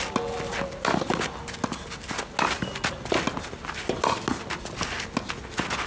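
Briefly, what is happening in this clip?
Tennis ball volley drill.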